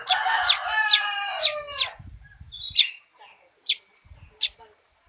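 A caged kutilang sutra bulbul giving short, sharp, falling chip notes, a few times at irregular intervals. For the first two seconds a louder rooster crow, held for about two seconds, sounds over them.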